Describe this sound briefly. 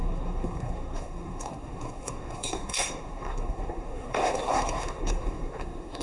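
Close-miked chewing of fried rice, with many short wet smacks and clicks. A fork and a wooden spoon clink and scrape against a serving tray as rice is scooped up.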